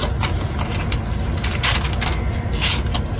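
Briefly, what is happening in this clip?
Loose paper book pages being leafed through and laid down on a cutting mat: scattered soft rustles and taps of paper being handled, over a low steady hum.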